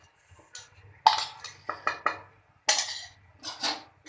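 Steel kitchenware knocking and scraping against a steel cooking pot as ground bread is emptied from a bowl into boiling milk: a string of sharp metal clinks in two quick clusters, the loudest a little over a second in.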